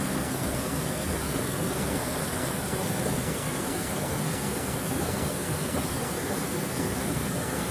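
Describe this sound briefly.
Steady rushing and splashing of a small, light waterfall falling onto boulders and into a shallow pool.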